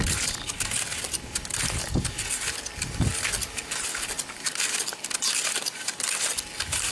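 Snowshoe footsteps crunching in trampled snow, an irregular run of crisp crackles, with a few low thumps.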